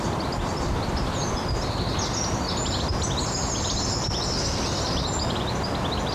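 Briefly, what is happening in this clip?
Woodland birds chirping and trilling in short high phrases over a steady outdoor background noise.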